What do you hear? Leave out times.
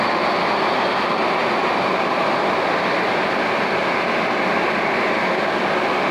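Boeing 767-300ER freighter's twin jet engines at idle as it taxis: a steady rushing hum with a faint high whine over it.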